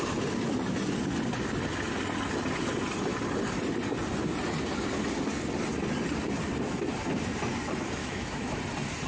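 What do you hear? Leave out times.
Passenger train running along the track, wheels clattering steadily over the rails, heard through an open carriage door.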